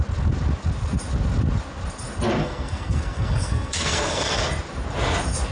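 Pencil lead scratching on drawing paper along the edge of a plastic ruler while ruling a grid line: three short strokes, about two, three and a half and five seconds in, the middle one the loudest. A low rumble runs underneath throughout.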